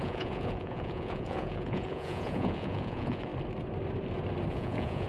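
Car driving on a wet road, heard from inside the cabin: a steady mix of engine and tyre noise with a faint low drone.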